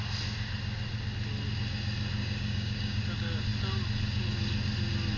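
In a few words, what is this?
freight train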